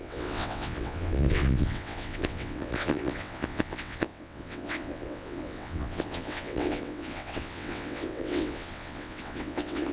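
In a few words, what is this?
pigeon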